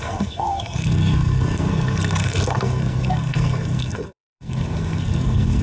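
Water trickling and pouring off a three-layer trammel net as it is pulled up out of a pond by hand, with small splashes. The sound gets louder about half a second in and cuts out completely for a moment near the end.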